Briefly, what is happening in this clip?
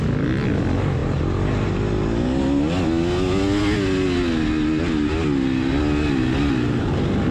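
KTM 250 SX-F four-stroke single-cylinder motocross engine heard on board while the bike is ridden round a dirt track, its revs rising and falling again and again.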